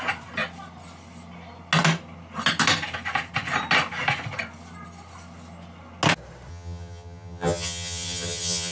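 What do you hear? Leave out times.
Metal pan supports of a glass-top gas hob clattering and knocking as they are wiped and set back on the burners, with several sharp knocks.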